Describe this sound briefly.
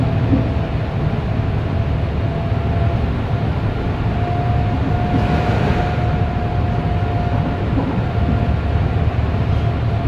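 Berlin U-Bahn A3L71 small-profile train running, heard from inside the passenger car.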